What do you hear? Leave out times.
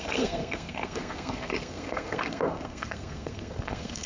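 Close-miked chewing of soft steamed chicken momo.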